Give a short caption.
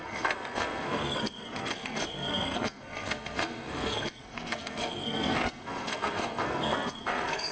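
Automatic filter-paper tea bag packing machine running continuously: a steady, rapid clatter of clicks and knocks from its mechanism.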